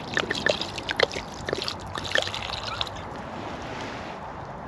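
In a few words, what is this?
pouring liquid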